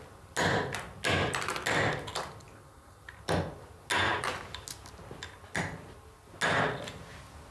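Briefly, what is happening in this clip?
Hand hammer striking and splitting small pieces of stone on a block, cutting them into little cubes.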